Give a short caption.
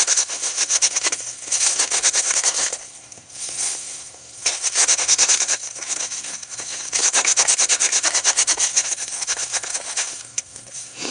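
Gloved hand rubbing dirt and leaf litter through the wire screen of a metal trap sifter, a rapid rasping scratch, to cover a buried foothold trap.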